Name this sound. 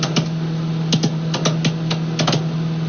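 clicking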